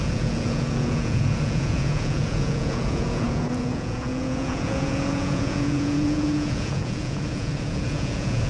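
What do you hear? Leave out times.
Nissan GT-R's twin-turbo 3.8-litre V6 heard from inside the cabin while driving, over loud, steady road and wind noise. The engine note rises in pitch several times as the car accelerates.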